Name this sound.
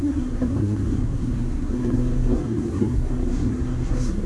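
train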